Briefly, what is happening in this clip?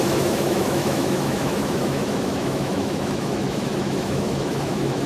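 Steady din of wire-stranding machinery running in a large steel wire factory hall, with a low hum held under a wash of noise.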